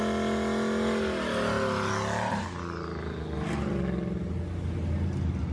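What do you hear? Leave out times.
Turbocharged two-valve 4.6-litre V8 of a Mustang Bullitt revving in the burnout box.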